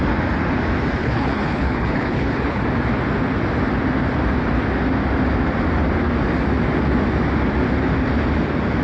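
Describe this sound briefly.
Steady urban road traffic on a busy avenue.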